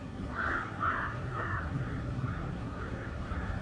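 A crow cawing: a run of about seven short caws, roughly two a second, the first three loudest and the rest fading.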